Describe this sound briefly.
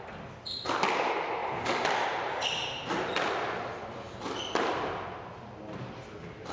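A squash rally in an enclosed court.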